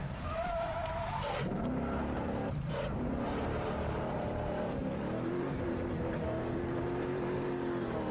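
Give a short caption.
Chevrolet Nova muscle car's engine heard on board at full throttle on a race track.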